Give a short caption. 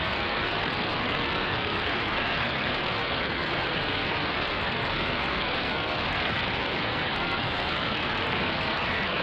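Loud, steady hiss of static that sets in abruptly and stays completely even, covering any other sound: the noisy audio track of a cheap lighter spy camera.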